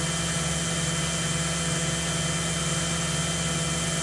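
Kitamura Mycenter 2Xi vertical machining center's spindle running at 5,000 RPM in high gear: a steady whine of several tones over a low hum.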